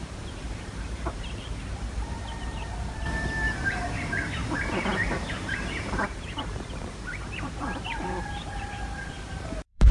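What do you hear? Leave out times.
A hen and her chicks feeding.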